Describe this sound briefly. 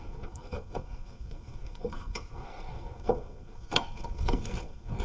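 Metal brake parts handled by hand on a workbench: a rear brake caliper carrier, hub, washers and bolts clink, knock and scrape together as the carrier is fitted with spacer washers.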